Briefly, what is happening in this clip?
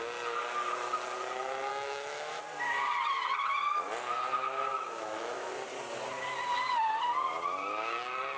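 A car's tyres squealing and skidding in a long, wavering screech that rises and falls in pitch as it spins through tight turns, throwing tyre smoke, with the engine revving underneath.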